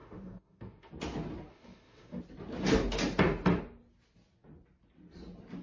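IKEA kitchen cabinet drawer being slid and a drawer front fitted against the cabinet: scraping, bumping and clacking of the drawer parts, loudest as a cluster of sharp clacks about three seconds in, with a further knock near the end.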